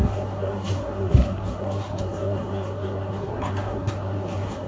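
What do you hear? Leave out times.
Apple being peeled with a small knife by hand: soft, repeated scraping ticks of the blade cutting under the skin.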